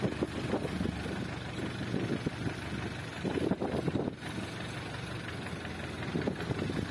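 Fishing boat's engine running steadily at trolling speed, a low hum under rushing wind and water noise that swells briefly about halfway through.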